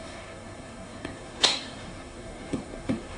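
A few sharp clicks and light knocks from hands working on the boat, the loudest about two seconds in and two smaller ones near the end, over a faint steady hum.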